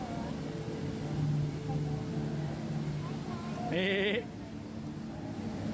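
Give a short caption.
Steady background of people talking over a constant low hum, with no one speaking clearly. Late on, a short loud voice cry rises sharply in pitch.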